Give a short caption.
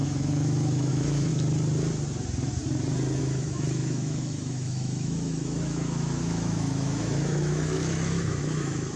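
A motor vehicle engine, most like a motorbike, running steadily nearby, its pitch wavering slightly up and down.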